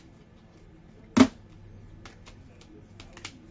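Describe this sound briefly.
Rigid clear plastic trading-card holders being shuffled and handled.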